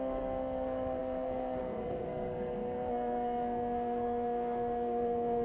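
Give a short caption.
2010 Honda CBR600RR's 599 cc inline-four with a Yoshimura RS5 exhaust, cruising at motorway speed. Its steady note sinks slowly as the bike eases off.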